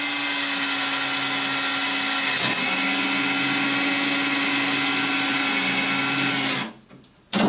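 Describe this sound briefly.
Cordless drill running at a low, steady speed as it bores a fastener hole through a multiwall polycarbonate sheet.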